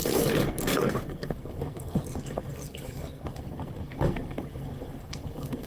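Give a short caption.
Water poured into a cup and cookware handled with light clinks, in several short bursts, over a faint steady low hum.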